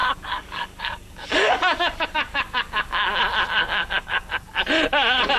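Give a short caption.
A man laughing loudly and heartily in a fast run of short ha-ha pulses.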